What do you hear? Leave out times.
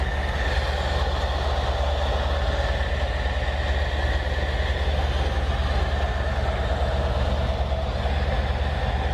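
Ford F-350's 460 cubic-inch gasoline V8 idling, a steady low drone.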